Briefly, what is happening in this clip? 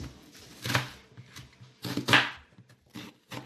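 Kitchen knife slicing and dicing a raw onion on a plastic cutting board: crisp cuts through the onion layers and knife taps on the board, coming in irregular clusters with short pauses between.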